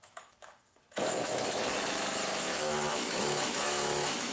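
Husqvarna 450 two-stroke chainsaw, cold, fires about a second in after a few light clicks and then runs loudly and steadily, its pitch wavering a little, with the chain brake set and the decompression valve still open.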